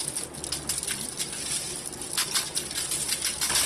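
Sheet of aluminium foil crinkling and crackling as it is folded over and crimped shut by hand, in uneven surges.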